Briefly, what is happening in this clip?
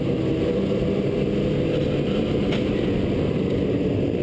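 Motorcycle engine running and revving as the bike is ridden, heard from a camera mounted on the bike, its pitch rising and falling with the throttle.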